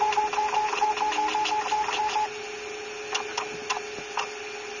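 HP DeskJet 3070A inkjet printer printing a print quality report: a fast, even pulsing from the print mechanism that stops about two seconds in, leaving a faint steady tone with a few scattered clicks as the page finishes.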